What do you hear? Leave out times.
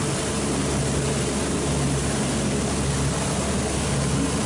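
Plastic film recycling and extrusion line running on the plant floor.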